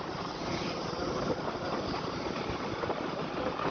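Motorcycle engine running steadily while riding along at road speed, with rushing road and wind noise.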